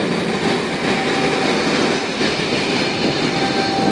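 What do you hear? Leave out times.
A locomotive-hauled passenger train, ScotRail coaches pushed by a Class 68 diesel locomotive, approaches and runs in alongside the platform.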